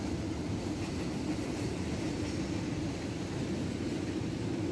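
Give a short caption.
Long freight train rolling past on the rails: a loud, steady noise of the wagons running by, without pause or break.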